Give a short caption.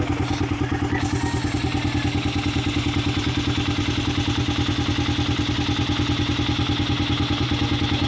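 Suzuki Raider R150's single-cylinder four-stroke engine idling steadily through an exhaust with its catalytic converter removed, giving an even, unrevved putter.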